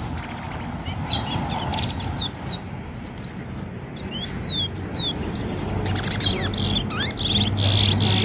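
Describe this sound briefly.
Two caged twa-twa (seed finches) singing against each other.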